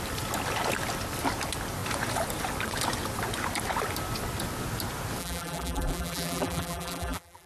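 Fishing reel and kayak while a bass caught on a jig is reeled in and landed: irregular clicks and taps over a steady hiss. The hiss cuts off suddenly about seven seconds in.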